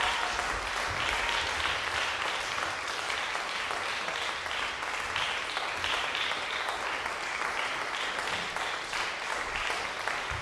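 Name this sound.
applause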